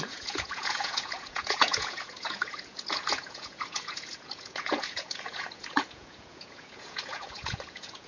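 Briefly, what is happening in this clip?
Two Vizsla dogs wading in shallow running water over rock, their paws splashing in quick irregular strokes over the steady trickle of the stream.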